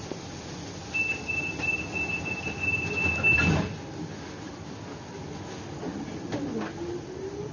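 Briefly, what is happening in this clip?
Siemens Combino Plus tram moving off from a stop.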